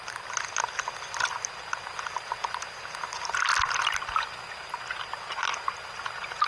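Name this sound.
sea water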